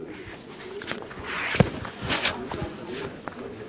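Indistinct voices of people talking in a busy waiting room, with footsteps; a sharp knock about two seconds in is the loudest sound, followed by a brief rustle.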